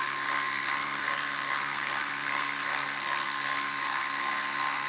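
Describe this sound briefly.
DeWalt XR quarter-inch hex impact driver running without a break in impact mode, hammering a half-inch, 6-inch lag screw down into a wood log round.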